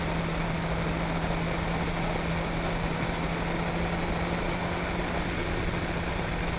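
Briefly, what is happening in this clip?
Honda CBR sportbike engine pulling steadily at cruising speed.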